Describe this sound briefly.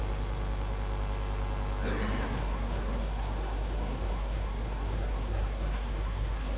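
Steady low hum with a thin high whine over it: the room tone of a legislative chamber's microphone feed.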